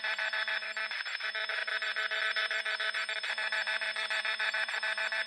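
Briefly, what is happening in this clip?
Handheld spirit box sweeping rapidly through radio stations, giving a continuous fast, choppy static.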